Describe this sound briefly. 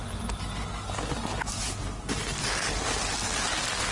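A cat eating wet food.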